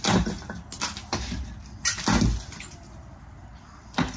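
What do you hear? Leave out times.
Old brick wall being broken up by hand.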